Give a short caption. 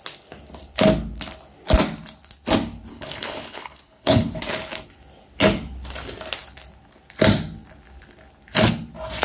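Crunchy slime full of small beads being squeezed, folded and stretched by hand.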